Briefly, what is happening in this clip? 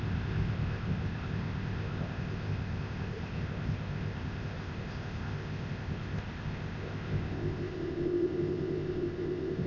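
Cabin noise of a Boeing 787-8 taxiing: a steady low hum from the engines at idle and the cabin air system.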